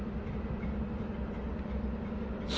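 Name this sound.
diesel locomotive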